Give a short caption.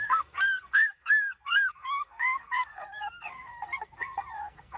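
A litter of very young puppies whimpering and squealing: many short, high-pitched cries overlapping almost without a break.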